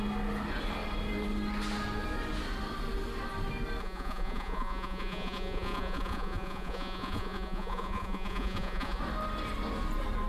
at the the cash area of a swedish furniture house - cash, shopping waggons and muzak
soundmap nrw - social ambiences and topographic field recordings